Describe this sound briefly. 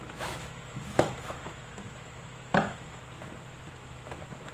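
Cardboard box being handled and opened: scattered rustles, scrapes and clicks as the sleeve comes off and the flaps are pulled open.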